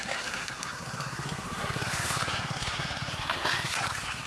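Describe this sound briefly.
Hands splashing and sloshing through shallow muddy water while feeling for fish in the mud, with scattered sharp splashes.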